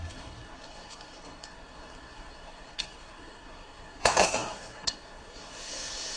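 Steamed oyster shells clicking and clinking as they are picked out of a pot and handled in plastic-gloved hands, with one loud clatter about four seconds in and a soft hiss near the end as a shell is pried open.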